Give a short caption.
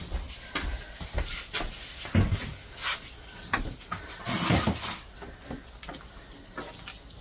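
Hands clearing and cleaning a cluttered wooden coffee table: scattered faint knocks, clicks and rustles as things are moved and debris is cleared.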